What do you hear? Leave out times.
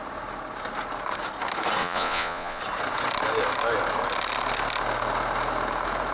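Steady running drone of a vehicle's engine and tyres heard from inside the cab while driving, broken by a few louder, irregular spells of noise.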